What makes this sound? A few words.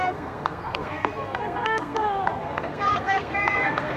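crowd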